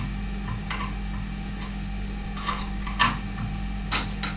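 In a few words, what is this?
lathe stop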